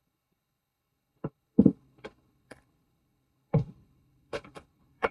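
Light clicks and knocks of kitchen items handled on a countertop, such as a plastic syrup bottle and a plate. About eight short, sharp taps are spread irregularly over four seconds, starting about a second in.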